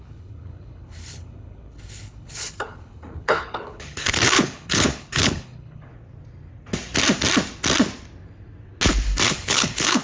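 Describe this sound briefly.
Small electric screwdriver whirring in short trigger bursts, three or four at a time in quick clusters, backing out the screws from a drill motor's end cap.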